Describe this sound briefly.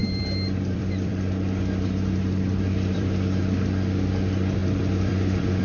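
Diesel train engine running steadily under way, a constant low drone.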